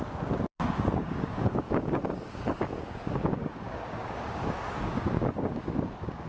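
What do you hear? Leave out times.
Wind buffeting the microphone during a bicycle ride, over a steady wash of passing car traffic.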